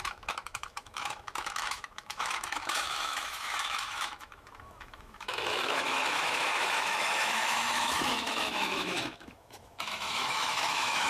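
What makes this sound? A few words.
toy car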